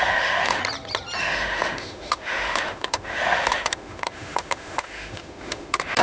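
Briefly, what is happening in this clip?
Sharp irregular clicks and ticks with bird chirps.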